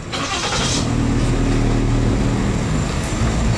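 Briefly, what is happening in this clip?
Police SUV engine idling steadily close by.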